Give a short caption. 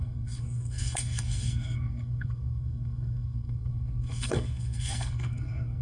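Small stickers being peeled and repositioned on a paper journal page with metal tweezers: soft rustles and scrapes.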